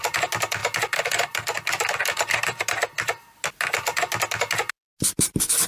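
Rapid typing keystrokes, a run of sharp key clicks matching the text being typed across the screen, with brief pauses a little past halfway and again about five seconds in.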